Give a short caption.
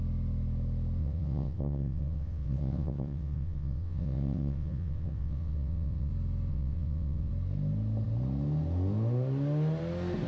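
Ford Bronco's 2.3-litre EcoBoost turbocharged four-cylinder idling steadily through its exhaust and being revved in place.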